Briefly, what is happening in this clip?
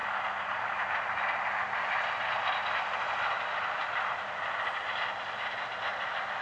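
Combine harvester and the tractor pulling a grain cart alongside running steadily while the combine harvests corn and unloads on the go: an even mechanical rush with a low steady hum.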